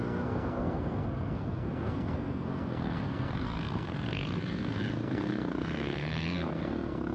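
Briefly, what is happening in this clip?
Dirt bike engine running hard on a motocross track.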